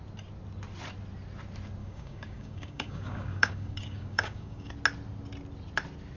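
Hoof knife paring horn from the underside of a horse's hoof: a series of sharp, irregular snicks as the blade cuts, the strongest few in the second half.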